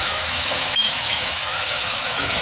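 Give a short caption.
Chopped tomatoes dropped into hot tempering oil with jakhya and cumin seeds in a kadhai: the oil bursts into a loud sizzle a moment in and keeps up a steady frying hiss.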